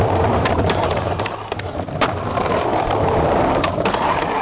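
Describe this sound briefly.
Skateboard wheels rolling loudly over stone paving, broken by many sharp clacks as the board pops, lands and slaps down during trick attempts.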